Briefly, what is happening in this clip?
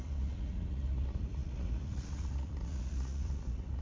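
Road and engine noise inside a car's cabin moving slowly, at about 10 mph, on an icy highway: a steady low rumble with short hissing swishes now and then.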